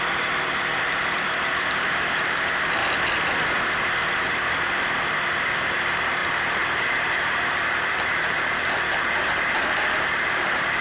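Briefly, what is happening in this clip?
Moped engine running steadily at cruising speed, heard from on board while riding, loud and unbroken.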